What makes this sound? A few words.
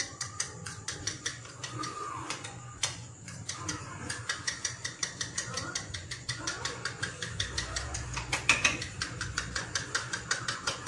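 egg beating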